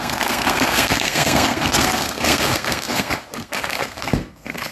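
Plastic crinkling and rustling as a plastic shipping mailer is opened and handled and a jersey in a clear plastic bag is pulled out. A dense crackle that thins out toward the end.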